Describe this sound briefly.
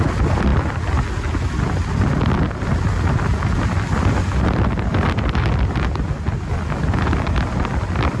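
Heavy wind rush buffeting the microphone on a Bajaj Pulsar 220 motorcycle riding at highway speed, a low rumble that swells and dips unevenly.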